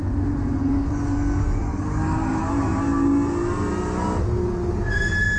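BMW E30's swapped-in S54 3.2-litre straight-six, heard from inside the cabin, pulling under load with its pitch rising steadily for about four and a half seconds, then breaking off and dropping. A thin steady high whine comes in near the end.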